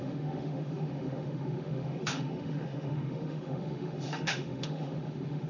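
A few short clicks and scratches as the plastic hanging-tag clip on a plush toy is picked and pulled loose by hand, over a steady low hum.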